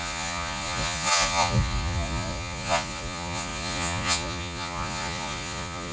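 A single sharp click about a second in, then a few softer taps and clicks as a boxed toy's cardboard package is handled.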